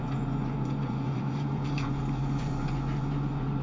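Steady low machinery drone with an even hiss over it, holding one pitch throughout: the International Space Station's cabin fans and equipment running.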